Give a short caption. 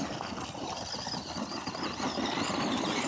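Tamiya Blackfoot electric RC monster truck driving hard on loose gravel: a motor whine with its tyres crunching and slipping on the stones.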